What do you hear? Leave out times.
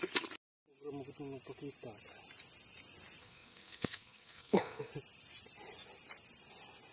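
Steady, high-pitched chorus of night insects.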